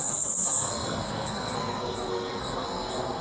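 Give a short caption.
Night insect chorus of crickets: a steady high trilling.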